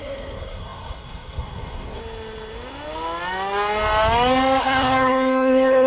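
Homemade RC plane's motor and propeller droning; the pitch rises steeply and the sound grows much louder about two and a half seconds in as the plane comes low and close, then holds a steady, higher drone.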